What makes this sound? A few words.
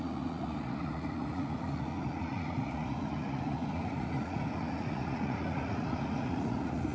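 diesel engine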